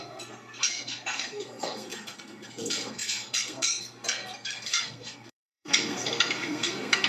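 Serving spoons, tongs and plates clinking against stainless steel buffet chafing dishes, many small irregular clinks, with people talking in the background. The sound drops out completely for a moment about five seconds in.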